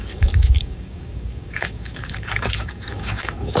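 Clear rigid plastic card holders clicking and rubbing against each other as they are shuffled in the hands: a few faint, scattered clicks and crackles.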